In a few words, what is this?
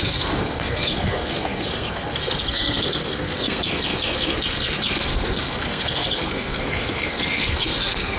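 fountain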